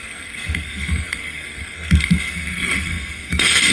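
Inline hockey play at the net: low thuds on the plastic rink floor, then a single sharp crack about three and a half seconds in, a puck impact during a shot on goal, with a short echo in the rink hall.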